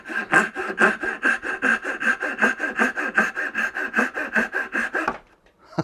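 Suizan dozuki Japanese pull saw cutting a dovetail in a board, fast even strokes of about five a second that stop about five seconds in.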